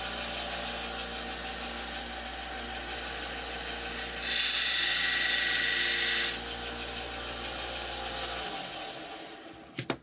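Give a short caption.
An electric sanding tool running and winding down.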